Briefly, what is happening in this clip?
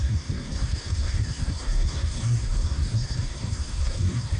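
Steady hiss over a low, uneven rumble: the background of a CNC stone router while its spindle creeps slowly on jog, with no distinct motor whine or knocks.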